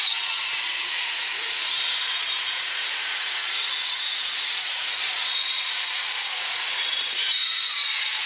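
Indoor volleyball tournament din: a steady hubbub of many voices, with sneakers squeaking on the sport-court floor and scattered smacks of balls being hit.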